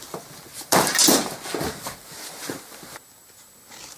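Handling noise: a loud thump and knock about a second in, followed by fainter knocks and rustling. The sound drops almost to nothing about three seconds in.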